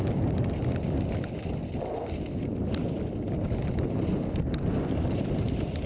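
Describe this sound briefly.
Steady loud rush of wind over a camera microphone mixed with skis sliding and scraping over groomed snow during a downhill ski run.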